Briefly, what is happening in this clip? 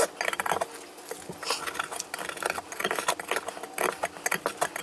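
A wooden-handled pick scraping and prying at a Honda VFR800's aluminium radiator, a stream of small metallic scratches and clicks as the bubbled, flaking surface layer over seeping coolant is peeled away.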